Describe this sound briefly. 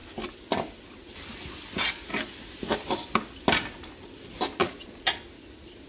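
Chopped onions, garlic and green chillies sizzling in oil in a metal pan as they are sautéed, with a slotted metal spatula scraping and clicking against the pan.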